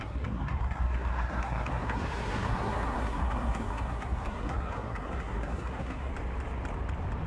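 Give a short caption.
Street traffic: a steady rumble of cars on the road.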